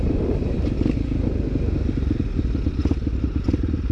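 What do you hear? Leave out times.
Supermoto motorcycle engine running under way, recorded on board the bike. It holds a steady pace.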